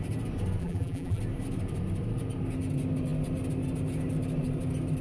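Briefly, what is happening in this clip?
John Deere 7920 tractor's six-cylinder diesel engine running steadily under baling load, heard from inside the cab.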